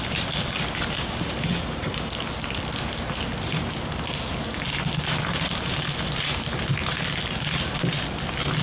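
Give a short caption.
Rubber-gloved hands squeezing and folding salted napa cabbage leaves around wet red-pepper kimchi filling: soft wet squishing and leaf crinkling in short, irregular clicks.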